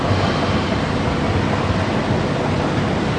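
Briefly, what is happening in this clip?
Steady rushing roar from a molten-metal pour out of a tilted induction furnace into a ladle, with foundry noise around it.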